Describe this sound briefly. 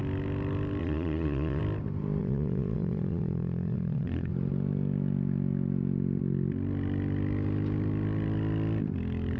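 Royal Enfield Classic 350's single-cylinder engine under way on the road, its pitch rising and falling with the throttle. There are several sharp breaks where the rider changes gear.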